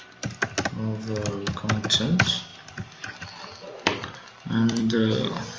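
Typing on a computer keyboard: a quick run of keystrokes within the first second and more around two seconds in, then a single sharp click about four seconds in. A low voice can be heard between the keystrokes.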